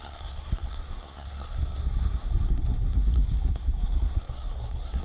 Greece: Naxos: Scooter ride up the hill/ Mit dem Roller den Berg hoch